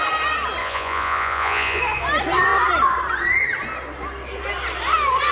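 A crowd of young children shouting and cheering, many high voices overlapping and rising and falling in pitch.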